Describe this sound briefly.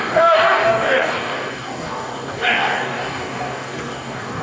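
Basketball bouncing on a hardwood gym floor during a game, among voices of players and spectators calling out, echoing in the large gymnasium.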